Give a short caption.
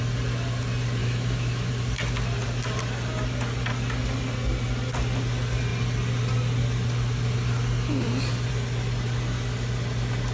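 Steady low hum from a running fan or appliance, with a few light clicks and taps of plastic toys being handled.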